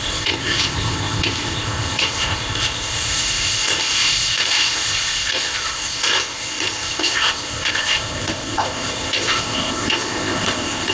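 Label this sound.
stir-fry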